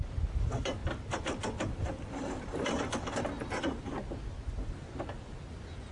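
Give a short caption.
Steel band-saw blade being worked onto the band wheels and through the guides of a Norwood HD36 portable band sawmill.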